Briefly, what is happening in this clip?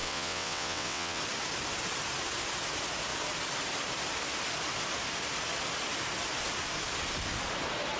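Loud, steady rush of a waterfall close up, water pouring down a rock face and splashing onto stones.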